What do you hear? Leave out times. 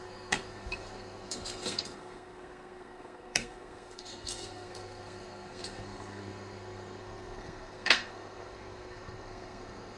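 Kitchen utensils and dishes clinking and knocking now and then.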